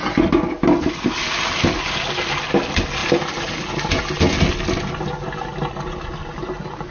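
Boiled cauliflower and hot water being poured from a pot into a stainless-steel colander in a sink. The water rushes and splashes through the mesh, with a few sharp knocks and clinks, then the rush fades near the end.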